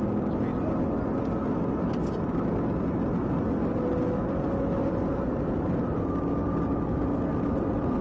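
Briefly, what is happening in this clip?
Loud, steady engine, tyre and wind noise inside a patrol car driving at well over 100 mph.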